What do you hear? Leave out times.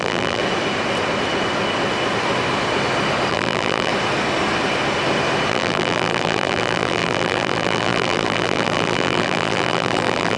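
Heavy moving equipment running steadily and loudly, with a constant high whine over a broad mechanical rush and a few faint clicks.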